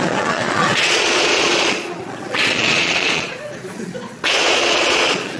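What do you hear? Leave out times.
Large theatre audience laughing and applauding after a punchline, in several surges that rise and drop away.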